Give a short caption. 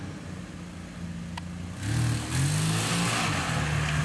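Lada Niva's engine revving hard under load on a muddy off-road track, its pitch rising and falling again and again.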